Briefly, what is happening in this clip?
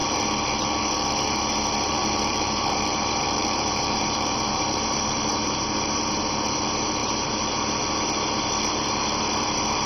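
Wood router running steadily at high speed, its bit cutting a circular groove in a wooden box base as the workpiece is turned on a rotary table.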